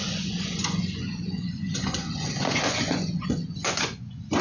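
Hands working on a CRT TV's deflection yoke on the picture-tube neck: rustling handling noise, then a few sharp clicks and knocks, the loudest near the end, over a steady low hum.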